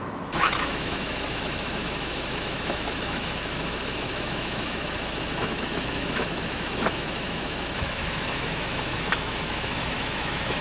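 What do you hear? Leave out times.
A vehicle engine idling under steady street noise, with scattered sharp clicks and knocks.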